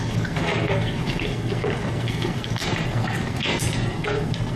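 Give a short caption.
People chewing and biting food close to the microphone, with scattered small crackling clicks, over a steady low hum.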